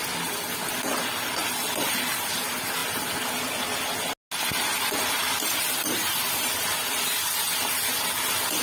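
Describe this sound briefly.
Green chillies frying in mustard oil and yogurt in a kadhai, sizzling steadily.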